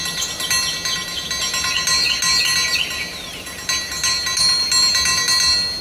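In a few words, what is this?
chimes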